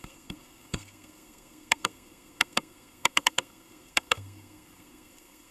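Clicking on a computer's mouse and keys: a dozen or so sharp clicks, a few scattered at first, then a quick run of them in pairs and groups through the middle, while the on-screen magnifier is worked.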